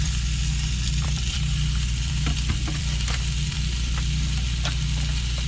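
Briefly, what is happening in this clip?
Ground turkey sizzling as it fries in a hot pan.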